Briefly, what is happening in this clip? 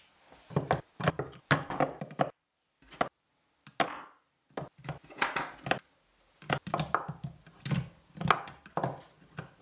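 Wooden pliers holder knocking against wooden wall slats as it is handled and hung, and steel pliers clicking and clattering onto its wooden rod, in short clusters of knocks and clicks with brief silent gaps between them.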